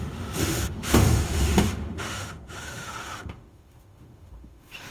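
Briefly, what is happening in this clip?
Milwaukee M18 cordless drill/driver driving screws into corrugated metal roofing sheets: a string of short whirs as the motor spins up and down with each screw, with sharp knocks among them.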